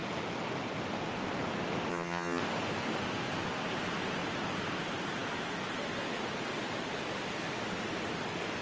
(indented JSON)
{
  "title": "Berriedale Ave, Hove, UK - Portslade beach",
  "date": "2020-01-08 14:05:00",
  "description": "Foggy, rainy afternoon in January with friends at the seafront.",
  "latitude": "50.83",
  "longitude": "-0.19",
  "timezone": "Europe/London"
}